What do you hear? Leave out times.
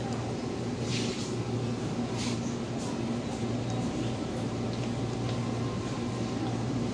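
Steady low hum of a supermarket's open refrigerated display cases, with a few short rustles.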